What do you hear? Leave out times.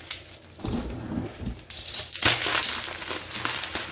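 Hands crushing and crumbling Picsil gym chalk, plain and dyed, in a box of loose chalk powder: dense, irregular crunching and crackling of breaking chunks, with softer powdery rubbing between squeezes.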